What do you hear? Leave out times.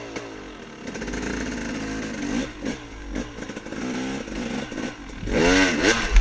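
Dirt bike engine revving up and down as it is ridden over rough trail, the throttle opened and closed again and again. Heavy thumps stand out.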